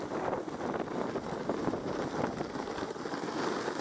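A sled sliding fast over snow: a steady rough hiss and scrape of the sled on the snow surface, with wind buffeting the microphone.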